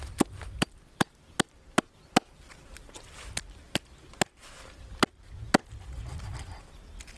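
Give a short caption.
Knife chopping a snake into pieces on a round wooden chopping block.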